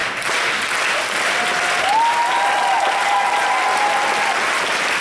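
Audience applauding steadily, with a long high cheer held over the clapping for about three seconds from about one and a half seconds in.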